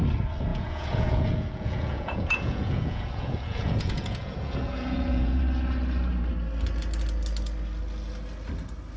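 Ratchet wrench clicking in two short quick runs, with a single metallic tick before them, as the rear hub's adjusting nut is snugged slightly to set the wheel bearing play. Under it runs a steady low rumble that swells for a few seconds midway.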